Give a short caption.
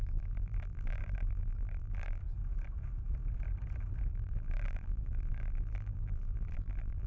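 Car driving slowly on a rough, patched lane, heard from inside the cabin: a loud, steady low rumble of tyres and engine, with frequent short knocks and jolts from the uneven surface.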